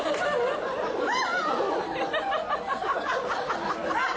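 Audience laughing, in quick bursts of chuckles with some high whoops.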